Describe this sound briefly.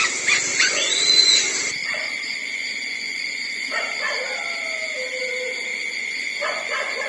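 Young puppies nursing on their mother, giving short squeaks and whines.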